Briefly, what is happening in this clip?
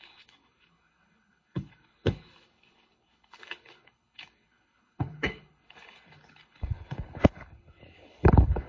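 Irregular kitchen handling noises: butter-stick paper wrappers crinkling and tearing, with knocks and thuds on the counter.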